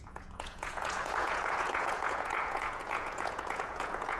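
Audience applauding, starting about half a second in and then going on steadily.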